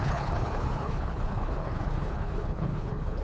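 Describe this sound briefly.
Steady engine and road noise of a Honda ADV150 scooter riding in heavy traffic, picked up by a helmet-mounted camera, with no sudden sounds standing out.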